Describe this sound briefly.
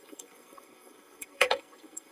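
Sliced onions going into hot oil in a metal wok and sizzling.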